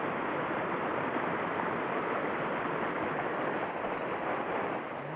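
Small mountain stream running fast over rocks, a steady rushing wash of water.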